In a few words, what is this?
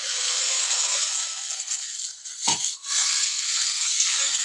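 frying pan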